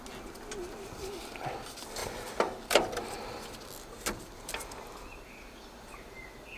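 Scattered sharp clicks and taps as the boiler's control board and its wiring connectors are handled, the loudest two a little after two and a half seconds in. Faint high chirps near the end.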